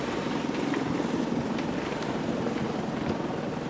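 Steady wind buffeting the microphone on a sailing boat under way, over the wash of the sea.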